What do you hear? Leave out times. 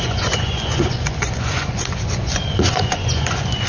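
Hands wrapping and pulling cord around the legs of a pine-pole sawhorse.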